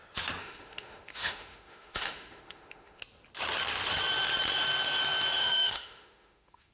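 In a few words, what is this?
power drill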